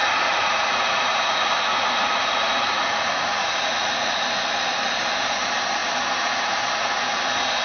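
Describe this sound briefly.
Electric heat gun running steadily, blowing hot air onto heat-shrink tubing over a crimped battery cable terminal: an even rush of air with a faint high whine.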